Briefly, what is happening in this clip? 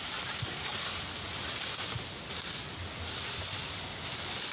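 Ripe rice stalks being cut by hand and rustling, close by.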